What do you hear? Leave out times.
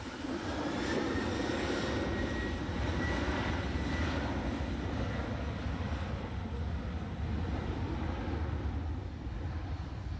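A passenger airliner's engines passing close by.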